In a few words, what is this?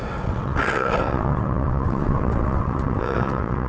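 sigh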